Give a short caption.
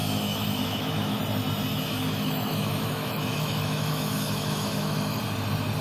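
Helicopter running on the ground with its rotor turning: a loud, steady high whine over a low, even hum.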